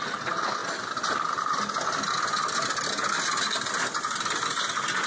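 Narrow-gauge steam train of wooden carriages rolling slowly past close by, its wheels and running gear giving a steady rattle and clicking on the track, with the locomotive Dolgoch coming alongside.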